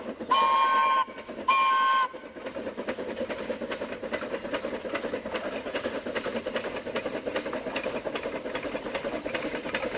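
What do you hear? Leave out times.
C2 class 0-8-0 narrow-gauge steam locomotive working a train: a steady, quick beat of exhaust chuffs that grows louder as it nears.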